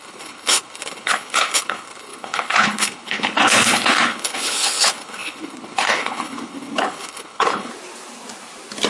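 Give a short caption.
Large plastic building bricks and gear pieces clicking and knocking as they are handled and snapped together, in scattered single clicks and short clusters.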